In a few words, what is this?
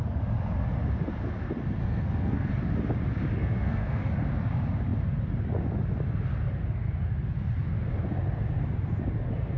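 jet engine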